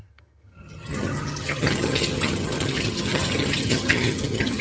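Kitchen tap turned on about a second in, then water running steadily from the faucet into a stainless steel sink and over hands being rinsed under it.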